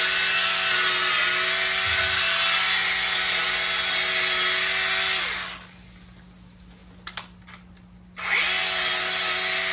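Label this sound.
chainsaw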